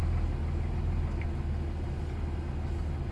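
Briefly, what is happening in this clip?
Steady low diesel engine drone heard from inside a lorry cab as the truck is towed through snow behind a tractor.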